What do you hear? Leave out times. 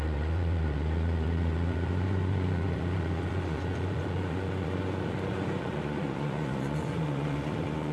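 12-valve Cummins 5.9-litre inline-six diesel running under load as the truck drives in gear after a shift, heard from inside the cab.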